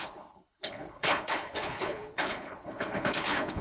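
Irregular light clicks and knocks of metal parts being handled inside an opened clothes dryer cabinet, starting about a second in, with a dull thump near the end.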